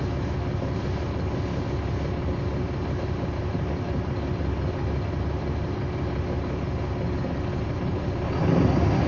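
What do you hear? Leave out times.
Caterpillar C13 ACERT diesel engine of a NABI 416.15 transit bus running steadily, heard from on board, with the radiator fan running.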